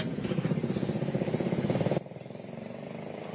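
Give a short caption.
A motor engine running, its pitch slowly falling.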